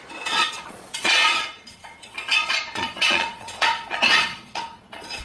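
Steel jack stand being handled and set in place under a truck: a run of metallic clanks and clinks, each with a short ring, about one every half second to a second.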